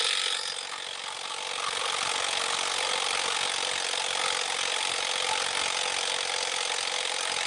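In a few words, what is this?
impact gun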